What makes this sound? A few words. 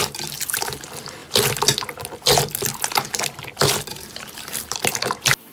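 slime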